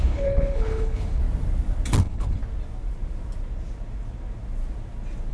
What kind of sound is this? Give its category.
Soundscapes > Urban